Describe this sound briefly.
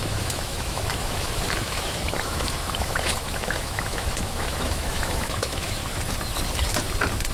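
Soybean batter fritters deep-frying in hot oil: a steady sizzle full of frequent small crackles and pops, over a low rumble.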